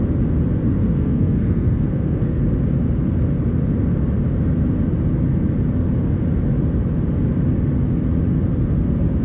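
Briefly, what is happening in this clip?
Steady cabin noise inside an Airbus A319, heard from a window seat over the wing during the descent to land: the jet engine and rushing airflow make an even low rumble with a faint steady hum.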